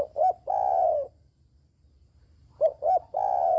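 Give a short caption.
Spotted dove (tekukur) cooing.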